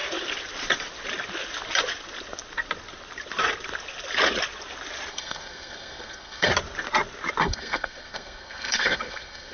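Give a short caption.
Metal-tined rake dragging and scraping soggy leaf litter and debris in shallow water, clearing the intake of a collapsed culvert: irregular scrapes, rustles and small splashes, with a few sharper strikes.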